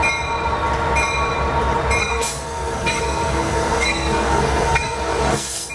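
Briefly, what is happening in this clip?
Norfolk Southern EMD GP60 diesel-electric locomotive passing at close range.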